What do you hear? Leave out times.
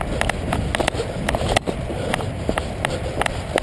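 A person running on a dirt path.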